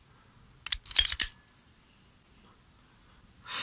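Steel hair-cutting scissors snipping at a pigtail: a quick run of four or five sharp metallic clicks about a second in.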